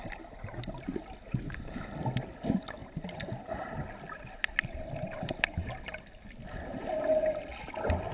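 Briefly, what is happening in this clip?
Muffled underwater sound of water moving and bubbling against a submerged camera as a swimmer strokes close by, with a steady hum and scattered brief knocks.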